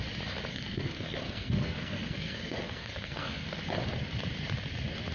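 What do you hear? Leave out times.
TNT ground fountain firework burning: a steady hiss of spraying sparks, dotted with scattered crackles and pops.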